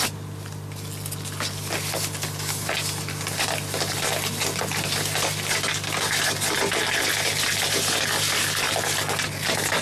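Dense, irregular crackling and clicking, like something being crumpled or rustled close to a microphone, growing busier about halfway through and stopping abruptly near the end, over a steady low hum.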